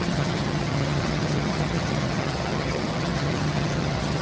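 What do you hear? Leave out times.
Heavy rain falling steadily, a dense even hiss.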